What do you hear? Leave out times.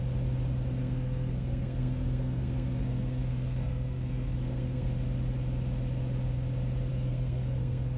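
Propeller engine of a small high-wing plane heard from inside the cabin.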